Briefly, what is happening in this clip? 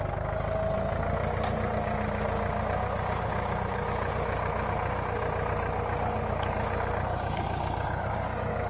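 Tractor engine running steadily under load as it pulls a disc plough through the soil, its pitch wavering slightly and the sound slowly fading as the tractor moves away.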